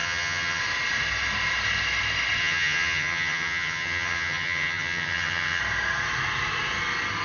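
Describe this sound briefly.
Steady mechanical hum with a high whine in it, with low rumbles that come and go.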